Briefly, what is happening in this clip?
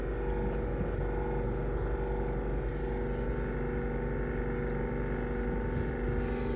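Steady electrical hum with several constant tones from a space heater that was knocked over and broken, with a few faint knocks now and then.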